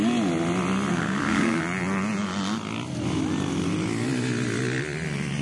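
Motocross dirt bike engines running on the track, their pitch rising and falling as the riders work the throttle.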